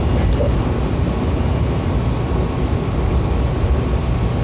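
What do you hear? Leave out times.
Hankyu Kobe Line train heard from inside the car beside the doors as it rolls in along the terminal platform: a steady low running rumble with a faint steady hum and a few light clicks.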